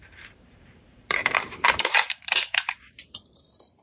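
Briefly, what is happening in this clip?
Handling noise from a Springfield Echelon 9mm pistol: a paper tag on a string rustling against the frame, and scattered sharp metallic clicks and clacks as the magazine is taken out and the slide is locked back.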